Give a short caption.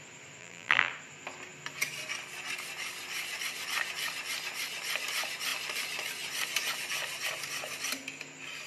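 Metal wire whisk stirring milk and custard in an aluminium pot, its wires scraping against the pot in long spells with quieter pauses between. A few sharp clinks of the whisk against the pot, four in all, stand out.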